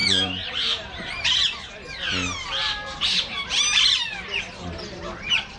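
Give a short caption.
Many caged birds calling at once: a dense, overlapping chatter of squawks and quick rising-and-falling whistles.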